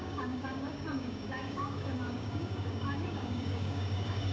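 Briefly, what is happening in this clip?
Indian Railways diesel locomotive passing close by, its engine giving a loud, steady low drone, with its train of coaches following.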